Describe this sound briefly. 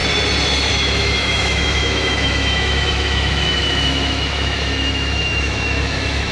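Honeywell TPE331-12 turboprop on an Antonov An-2 being shut down.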